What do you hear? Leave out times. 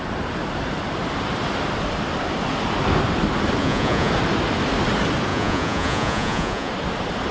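Ocean surf breaking and washing over the rock ledges, a steady rush of churning water that swells a little louder late on.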